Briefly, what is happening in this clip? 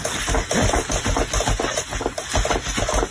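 A baby's feet kicking rapidly against a bouncer seat.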